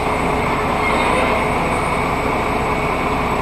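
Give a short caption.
Steady engine noise of an idling semi truck, heard from inside its cab.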